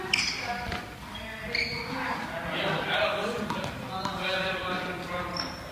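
Juggling balls being tossed and caught by hand, giving a few scattered sharp slaps and soft knocks in a large hall.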